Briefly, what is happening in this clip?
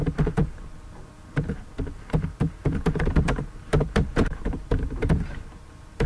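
Typing on a computer keyboard.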